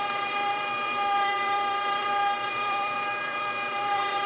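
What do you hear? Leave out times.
Electric No. 12 meat grinder running steadily with an even motor whine as partially frozen pork and fat are fed through a fine 4.5 mm plate.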